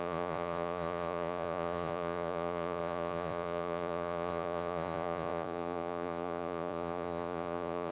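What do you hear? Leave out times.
Motorboat engine running steadily under way, a steady droning note.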